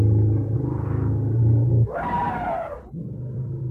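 Low animal-like growl held on one pitch, broken about two seconds in by a louder, higher cry that falls in pitch, then the low growl again.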